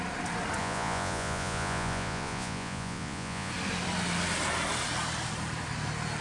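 Motor traffic on a road: a vehicle engine running and driving past, its sound swelling about halfway through and easing off.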